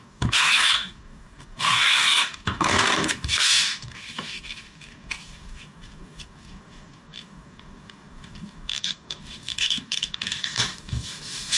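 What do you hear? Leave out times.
A hand-held tape runner drawn along the back of a small cardstock mat in about six short strokes, laying down adhesive.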